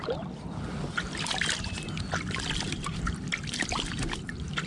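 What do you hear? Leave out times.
Water splashing and trickling as a largemouth bass is lowered into the pond shallows and released, mixed with irregular rustling and crackling of rushes and dry stems underfoot.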